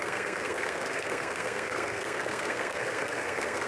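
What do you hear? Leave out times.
Large audience applauding steadily.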